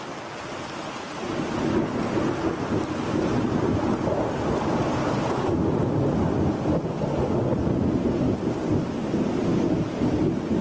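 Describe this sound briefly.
Thunderstorm.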